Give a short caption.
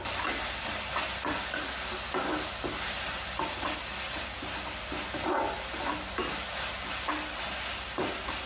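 Chopped onions and chillies frying in a nonstick kadai, sizzling steadily, while a steel spoon stirs and scrapes them with frequent clinks against the pan.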